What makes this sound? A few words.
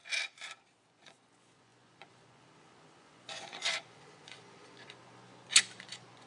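hand tools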